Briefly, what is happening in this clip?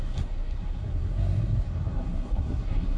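Low steady rumble of a 2017 Toyota Tacoma's 3.5-litre V6, heard from inside the cab as the truck moves slowly. A few clicks and knocks sound over it.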